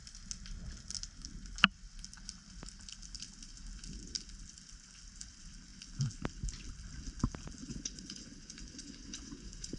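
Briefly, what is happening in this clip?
Underwater ambience: a continuous crackle of scattered sharp clicks and pops over a low rumble of water moving.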